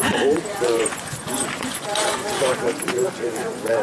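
Indistinct conversation between people in the background, too faint for any words to be made out.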